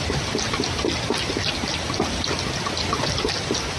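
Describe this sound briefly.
A fox eating egg from a hand: wet smacking and chewing clicks, irregular throughout.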